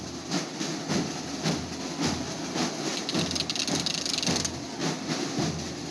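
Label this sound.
drum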